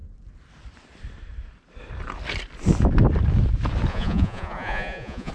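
Rumble and rustle of a handheld camera being moved about, with wind buffeting the microphone, starting about two seconds in after a quiet start.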